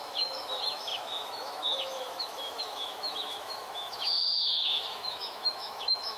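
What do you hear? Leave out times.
Outdoor birdsong ambience: many short high chirps.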